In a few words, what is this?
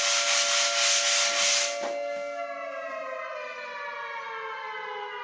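sanding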